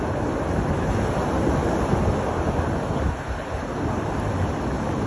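Ocean surf breaking and washing on the shore, with wind rumbling on the microphone.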